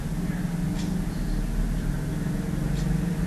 Room Ambience
Ambience, Bedroom, Indoors, Room